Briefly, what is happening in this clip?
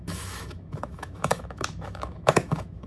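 A stack of cardstock photocards shuffled and sorted by hand: soft sliding and many small flicks of card.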